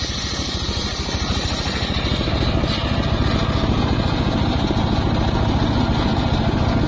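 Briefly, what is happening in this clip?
Homemade bench circular saw running steadily with its motor and spinning blade, ripping trembesi (rain tree) slabs lengthwise.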